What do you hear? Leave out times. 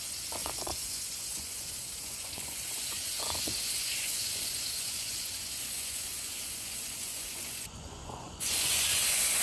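Beef sizzling on a small grill over a solid-fuel mini brazier. The sizzle builds gradually.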